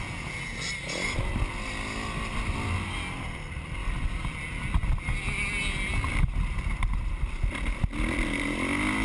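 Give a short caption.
Motocross dirt bike engine revving up and down as it rides the track, the pitch rising and falling with throttle and gear changes, heard from a camera on the moving bike.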